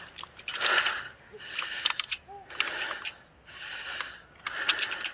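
Mountain bike chain clinking and rattling in short, irregular clicks as it is handled and worked back onto the chainring after dropping off.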